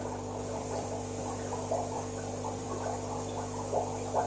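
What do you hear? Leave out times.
Aquarium air line or filter gurgling, with irregular small bubbling pops over a steady electric hum from the pump.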